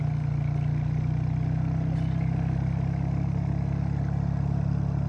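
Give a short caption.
A steady low mechanical hum, like a motor running, throughout.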